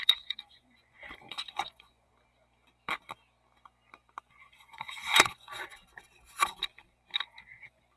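Handling noise as a camera is picked up, moved and adjusted: scattered clicks, knocks and light scrapes with short pauses between them, the loudest knock about five and a half seconds in.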